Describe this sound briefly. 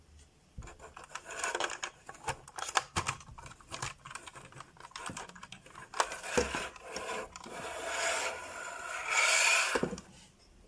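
Plastic toy parts of a Playmobil helicopter and its figures being handled: scattered clicks and taps as pieces are fitted and moved.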